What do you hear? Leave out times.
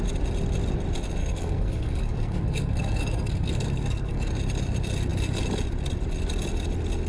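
Yamaha Mio i 125 scooter's single-cylinder engine running at a steady cruise, under a loud, constant low rumble of wind and road noise.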